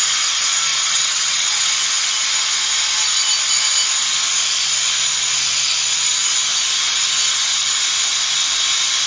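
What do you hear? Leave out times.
Angle grinder running a twisted-knot steel wire cup brush against a rusty steel plate: a steady scrubbing hiss as the wires strip the rust back to bare metal.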